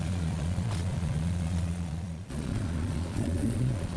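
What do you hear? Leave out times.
Car engines running with a deep, steady rumble in slow parade traffic.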